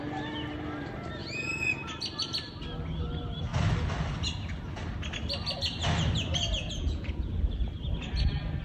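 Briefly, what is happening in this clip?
Small birds chirping and calling repeatedly, short quick chirps over a low background rumble, with a few brief knocks.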